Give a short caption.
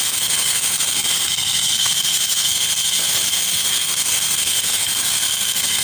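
Large vertical band saw running and ripping a log lengthwise, with a steady high blade whine over the steady mechanical running of the machinery that drives it.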